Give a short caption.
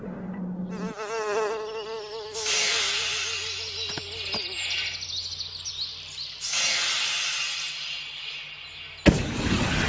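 Film sound-design ambience of a jungle. A warbling, buzzing insect-like call and a few high chirps sound over a hissing haze.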